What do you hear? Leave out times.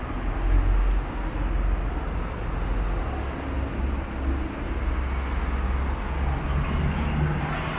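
Yamaha FJR1300A's inline-four engine idling steadily.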